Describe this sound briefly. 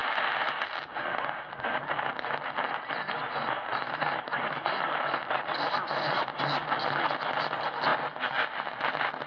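Tecsun PL-680 portable receiver's speaker playing a medium-wave AM station at 680 kHz, buried in heavy hiss and crackle with only weak, garbled talk coming through, as the radio is switched through its upper-sideband, synchronous lower-sideband and plain AM modes.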